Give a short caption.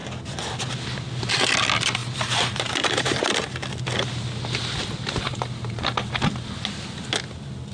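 Plastic being handled and crinkled, in irregular crackling bursts that come and go, over a faint steady low hum.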